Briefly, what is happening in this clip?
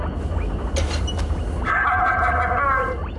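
Skin squeaking against porthole glass.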